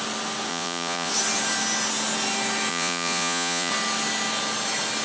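Balestrini CNC router's spindle milling a curved wooden furniture part: a steady machining noise over a constant hum, with a brighter hiss joining about a second in as the cutter works the wood.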